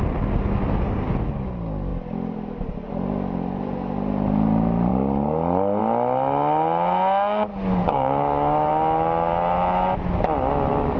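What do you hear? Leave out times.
Mazda RX-8's twin-rotor Wankel rotary engine and exhaust pulling hard through the gears. The pitch climbs in long rising sweeps, each broken by an upshift.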